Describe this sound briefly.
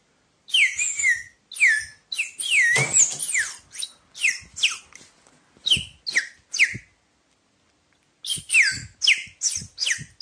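A bendy drinking-straw whistle blown in runs of short, loud chirps, each one sliding quickly down in pitch, with brief pauses between the runs.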